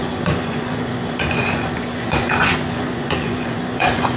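A spoon stirring a thick, cooked milk-and-arrowroot ice-cream base in a pan, scraping and knocking against the pan about once a second, over a faint steady hum.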